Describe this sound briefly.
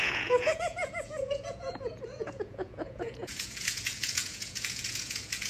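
African grey parrot laughing: a quick run of about ten short, falling "ha-ha" syllables.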